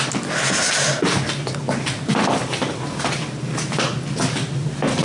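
Rustling and knocking of a handheld phone being moved and rubbed against clothing, with a louder rustle about half a second in and sharp knocks near two and four and a half seconds in.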